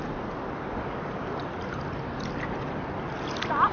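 Choppy sea water lapping and sloshing against a camera held at the surface, a steady watery hiss with small splashes and drips.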